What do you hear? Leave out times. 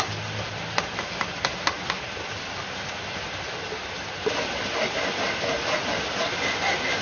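Tools working wood: a run of sharp clicks and taps.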